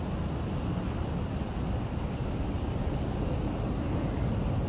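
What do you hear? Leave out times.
Electric RC helicopter heard from the ground a few hundred metres off: a steady drone under a heavy, even rumble, with a thin steady high whine.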